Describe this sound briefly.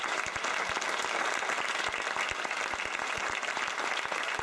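Theatre audience applauding steadily during a curtain call.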